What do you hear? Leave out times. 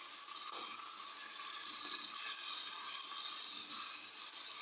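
Minced beef and mixed vegetables sizzling steadily in a frying pan while a wooden spoon stirs them.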